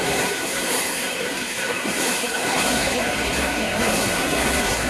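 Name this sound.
freight train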